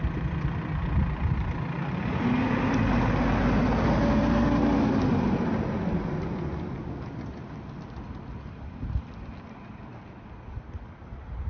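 Red fire-brigade pick-up truck driving past: its engine grows to its loudest near the middle, the pitch rising then falling, and fades away.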